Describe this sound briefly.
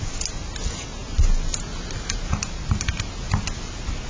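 Keys of a Texas Instruments TI-83 Plus graphing calculator pressed one at a time, a string of light clicks.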